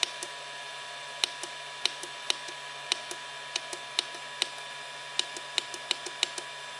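Quick, uneven clicking of the FlashForge Creator 3D printer's control-panel buttons pressed over and over to scroll down its menu, over the printer's steady hum.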